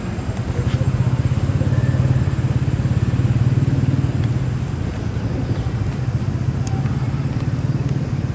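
An engine running steadily with a low, fast-pulsing hum, louder from about one to four seconds in.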